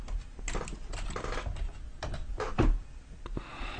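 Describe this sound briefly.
Typing on a computer keyboard.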